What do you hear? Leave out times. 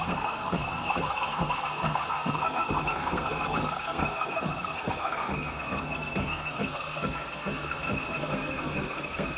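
DeLonghi Caffè Corso espresso machine's steam wand frothing milk in a glass: a steady hiss with a high whistling tone running through it.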